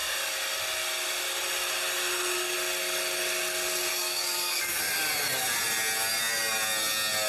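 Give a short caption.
Power tool cutting metal, running loud and steady. Its pitch sags and recovers as it loads into the cut.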